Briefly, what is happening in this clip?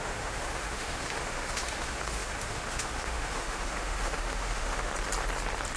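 Steady rain falling on wet pavement and roofs, with many small drops and drips ticking through it.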